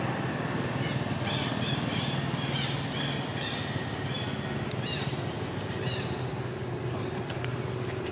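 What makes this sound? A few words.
engine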